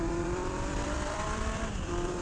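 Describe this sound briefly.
1982 Kawasaki GPZ1100's fuel-injected inline-four engine accelerating.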